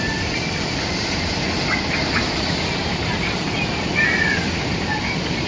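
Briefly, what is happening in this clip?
Steady rush of breaking waves and moving water, with scattered short high bird chirps.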